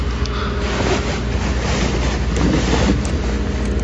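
A faint steady electrical hum from a running iMac G3 CRT computer, with a few faint clicks.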